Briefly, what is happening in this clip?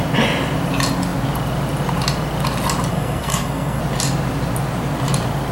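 Plastic treat-dispensing ball wobbling and rolling on a tile floor as a kitten paws at it, with scattered light clicks and taps from the ball and the treats inside.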